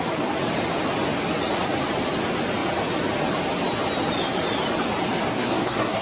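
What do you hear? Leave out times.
Steady, even rushing hiss of forest ambience, with a few faint high bird chirps and one short falling call over it.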